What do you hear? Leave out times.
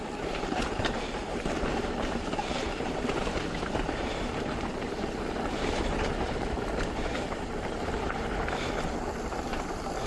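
Mountain bike riding along a rocky dirt trail: steady tyre and wind rush over a body-mounted GoPro microphone, broken by frequent clicks and knocks from the bike rattling over stones and roots.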